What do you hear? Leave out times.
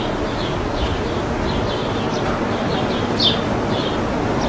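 Outdoor background with small birds chirping repeatedly.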